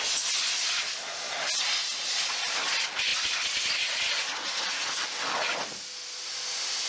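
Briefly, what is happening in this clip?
Adam's Air Cannon car dryer blasting air from its hose nozzle onto a wheel to blow off water: a loud rushing hiss that swells and dips as the nozzle moves around the wheel.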